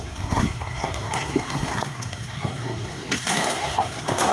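River water sloshing and splashing around men wading and handling a floated fishing net, with a few sharper splashes about three and a half seconds in and again near the end.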